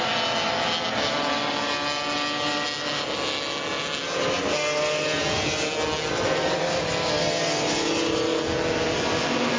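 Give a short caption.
Several racing scooters' two-stroke engines (Vespa and Lambretta) running hard and passing one after another. Their overlapping engine notes rise and fall in pitch throughout.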